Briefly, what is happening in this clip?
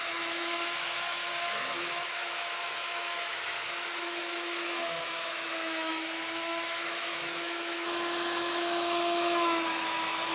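A few knocks and clicks from handling on the bench.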